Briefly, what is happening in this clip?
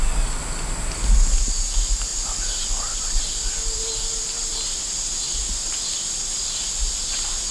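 Steady high-pitched insect chorus, with a low rumble beneath it in the first two-thirds.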